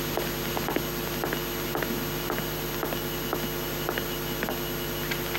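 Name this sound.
footsteps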